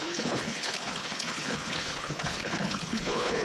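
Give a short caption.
Skis sliding and scraping on snow with ski poles clicking as a skier shuffles forward: a steady hiss broken by frequent sharp clicks.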